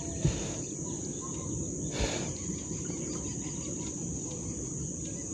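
Crickets keeping up a steady high trill, over a low rumble. Two soft knocks come about half a second and about two seconds in.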